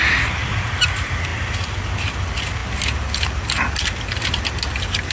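Ratchet wrench clicking in short, irregular runs as it turns an injector puller, drawing a fuel injector out of a Ford 6.7 Power Stroke diesel's cylinder head.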